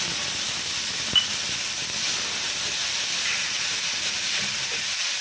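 Wet, mashed onion-tomato masala poured into hot oil in a kadhai, hissing and sizzling loudly as it throws off a cloud of steam. The hiss starts suddenly and holds steady, with one brief tap about one and a half seconds in.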